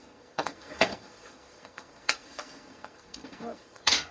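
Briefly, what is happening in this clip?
Metal serving spoon clinking and scraping against steel plates and a metal cooking pot as rice is dished out, in scattered irregular knocks.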